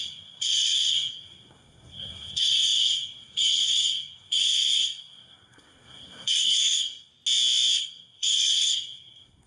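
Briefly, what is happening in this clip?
Fire alarm horns sounding a high tone in repeating groups of three beeps with a pause between them, the standard evacuation pattern.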